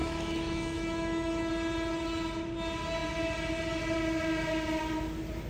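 Train horn sounding one long, steady blast from a train passing behind a wall. The blast breaks off near the end.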